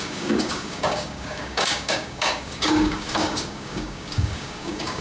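A string of light knocks and clicks, the loudest about three seconds in: an interior wooden door's handle and latch being worked as the door is pulled open, with footsteps on a wooden floor.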